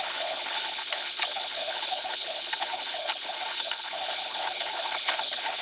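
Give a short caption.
Stick (shielded metal arc) welding: the electrode's arc crackling and sputtering steadily, a dense run of irregular pops and clicks over a hiss.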